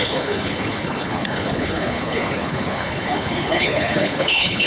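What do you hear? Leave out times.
Busy street traffic noise under indistinct crowd chatter.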